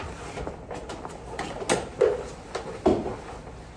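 Fabric boat cover rustling and flapping as it is pulled off the boat, with several sharp knocks or snaps, the loudest about two and three seconds in.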